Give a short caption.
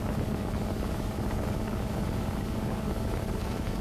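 Quadcopter drone's electric motors and propellers whining loudly, picked up by the GoPro camera riding on the drone.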